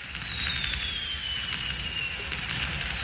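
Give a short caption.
Fireworks sounds.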